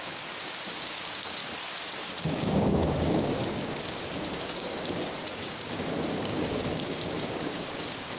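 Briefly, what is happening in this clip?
Steady rain falling during a thunderstorm, an even hiss throughout.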